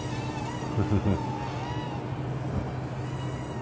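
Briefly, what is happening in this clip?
Hubsan X4 H107D+ mini quadcopter in flight, its small motors and propellers giving a steady high whine that wavers in pitch.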